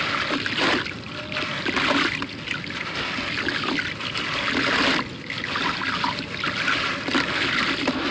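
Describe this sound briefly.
Hands crushing a crumbly lump of dry concrete into shallow water in a plastic tub: continuous wet splashing and sloshing with gritty crumbling, broken by a few brief pauses.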